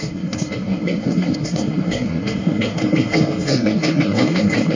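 A steady low background hum with faint hiss and scattered faint clicks.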